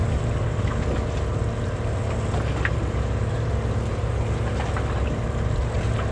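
Fishing boat's engine running with a steady low drone, wind buffeting the microphone, and a single light click a little after two and a half seconds in.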